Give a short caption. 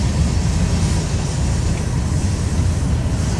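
Empty covered hopper cars of a freight train rolling past with a steady low rumble of wheels on rail.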